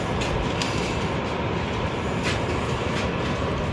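Steady low rumble with a few faint clicks.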